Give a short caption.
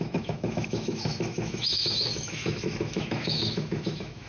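Icelandic Sheepdog puppies' paws splashing and pattering in the shallow water of a plastic kiddie pool, with scattered high squeaks from the puppies.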